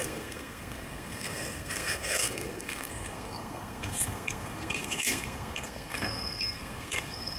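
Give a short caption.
Crinkly plastic snack bag being handled and torn, with a few sharp clicks.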